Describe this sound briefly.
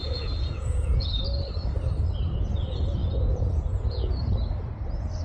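Birds: a pigeon coos again and again, while small birds chirp and twitter higher up, over a low rumble.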